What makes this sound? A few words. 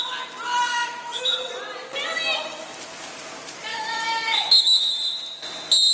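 shouting, whistle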